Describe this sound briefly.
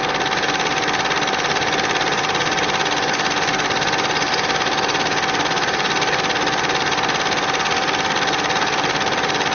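8mm film projector running: a steady mechanical whir and clatter with a constant mid-pitched hum through it.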